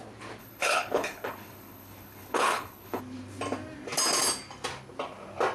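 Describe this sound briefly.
Metal cutlery clinking as a child drops spoons and forks into the compartments of a plastic kitchen-drawer cutlery tray.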